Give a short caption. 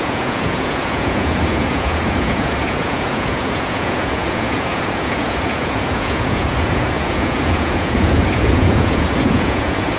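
Heavy rain falling steadily, with thunder rolling over it.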